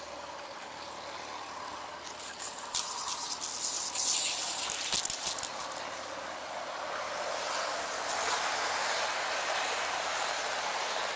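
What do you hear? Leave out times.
HO-scale model train rolling along the track, a steady mechanical rattle of wheels on rails.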